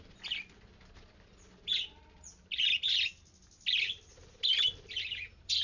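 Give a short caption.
A flock of budgerigars chirping: clusters of short, rapid, high chirps with brief pauses between them.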